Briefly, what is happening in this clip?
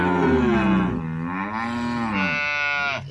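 Ankole-Watusi cattle mooing.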